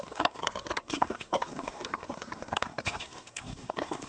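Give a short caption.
Hand work on a loosened carbon-fibre side splitter under a car: irregular clicks, rattles and scraping of the panel and its screws.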